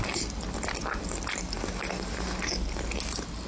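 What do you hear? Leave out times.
Close-miked chewing of a mouthful of gyurza, an Azerbaijani fried-meat dumpling.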